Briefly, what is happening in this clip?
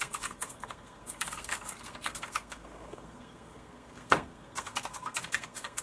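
Typing on a Micronics MANIC X48 gaming keyboard with 4th-generation optical switches.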